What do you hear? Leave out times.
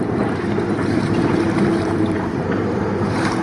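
Paddle strokes splashing and water sloshing around a surfski, with wind on the microphone.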